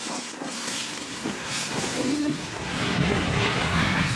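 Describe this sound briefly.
Strong wind buffeting the microphone in heavy rain.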